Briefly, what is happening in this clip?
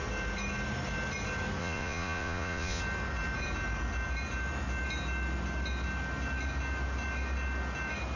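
A slow Union Pacific freight train passes over a grade crossing: the diesel locomotives' low engine rumble runs throughout.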